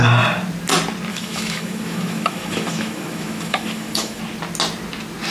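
A person chewing a bite of fruit-topped pizza: a few small scattered clicks and smacks from the mouth, the sharpest about a second in.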